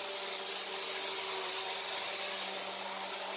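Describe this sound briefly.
Bissell Powerforce Helix upright vacuum running over carpet: a steady motor hum with a high, constant whine, its lower tones wavering slightly as it is pushed along.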